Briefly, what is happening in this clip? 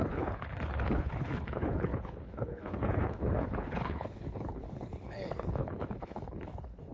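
Wind buffeting the phone's microphone in gusts, a loud, uneven rumble with no break.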